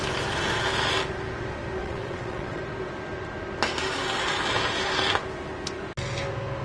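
Stick arc welding on steel: the arc crackles and sizzles in two stretches of about a second and a half each, with a few sharp ticks near the end.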